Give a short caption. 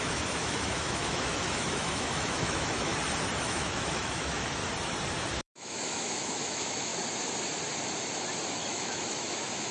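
Floodwater rushing through a wadi: a loud, steady noise of water.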